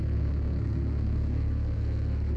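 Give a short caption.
Zlin 42 light aircraft's piston engine and propeller droning steadily in flight, loud from inside the cockpit.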